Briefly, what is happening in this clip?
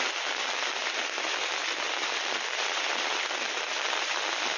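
Heavy rain falling steadily, a dense, even patter of countless drops.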